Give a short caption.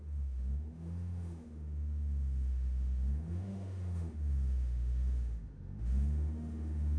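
Toyota Celica ST185's turbocharged 3S-GTE four-cylinder engine, heard from inside the cabin, revved repeatedly with the car standing still.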